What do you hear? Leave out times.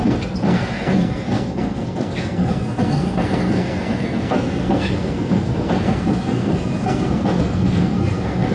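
Tatra-Yug K1M8 tram running along the track, heard from inside the passenger saloon: a steady rumble of wheels on rail with scattered clicks over the rail joints. A faint thin whine comes and goes now and then.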